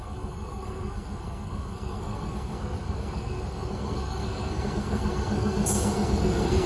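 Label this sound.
train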